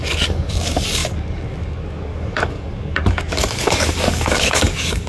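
Plastic clamshell salad containers and a plastic-lined cardboard box being handled during unpacking: crinkling and scraping with sharp plastic clicks, busiest in the second half.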